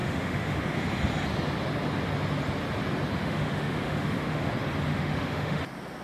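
Steady rumble of distant city traffic with a low hum. It drops suddenly to a quieter hush about five and a half seconds in.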